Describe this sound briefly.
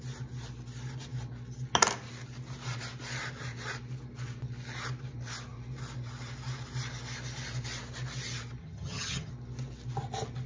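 A rag rubbing black finishing wax into a painted wooden tray, a steady scrubbing sound over a low hum.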